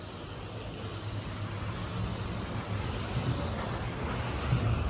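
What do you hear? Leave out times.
A vehicle passing on a city street.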